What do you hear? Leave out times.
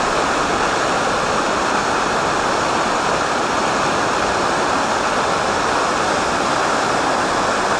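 Trout stream running high, rushing over rocky rapids and a riffle: a steady, even rush of water that does not let up.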